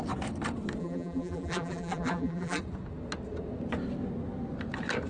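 Sharp, irregular plastic clicks and taps as a small part with three snap clips is handled and pressed into place on a 2003 Chevrolet Silverado's wiper motor assembly, the loudest click about two seconds in and another near the end. A steady low hum runs underneath.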